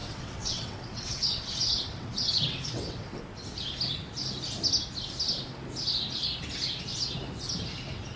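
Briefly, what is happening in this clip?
Small birds chirping over and over in quick, irregular short calls, with a faint steady low hum underneath.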